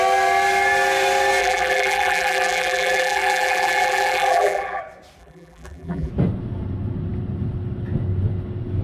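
Steam whistle of the C12-class steam locomotive No. 66, blown wide open in one long, steady blast of several blended tones that sags slightly in pitch as it shuts off about four and a half seconds in. After a sudden drop comes a low train rumble with a few sharp knocks.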